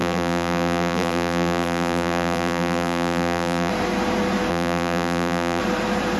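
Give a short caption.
Steady hum of a fan motor with one constant mid-pitched tone running under it.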